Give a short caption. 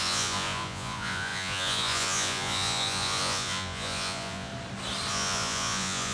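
Electric motor of a 1/10-scale Associated RC10 two-wheel-drive buggy whining as it is driven around a dirt track, the pitch rising and falling over and over with the throttle through the corners and straights.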